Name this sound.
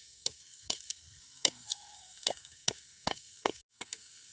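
coconut cracking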